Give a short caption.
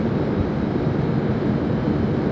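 Steady rushing, hissing noise of an automated car-body paint shop: water spray and machinery in the wash and dusting stations.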